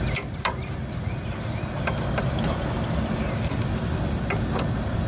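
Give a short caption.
Pliers clicking and scraping against a metal pin and the Snapper mower's steel shift-lever bracket, giving irregular sharp metal clicks over a steady low rumble.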